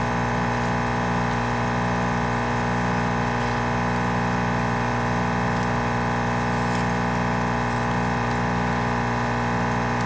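Steady hum made of several fixed tones, unchanging throughout, with a few faint soft ticks now and then.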